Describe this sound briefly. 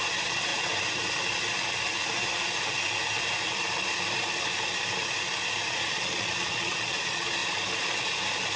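Electric kitchen blender running steadily under load, blending frozen strawberries with heavy cream into soft ice cream.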